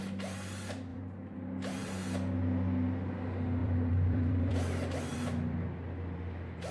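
Cordless drill-driver running steadily, unscrewing the screws of a chainsaw carburetor's cover. Its motor hum swells in the middle and is broken by four short harsh bursts.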